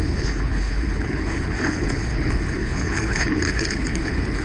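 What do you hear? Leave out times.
Streetcar running along its rails, heard from on board: a steady, loud rumble of wheels and motors.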